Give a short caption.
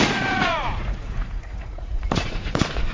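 Aerial firework shells bursting in a display.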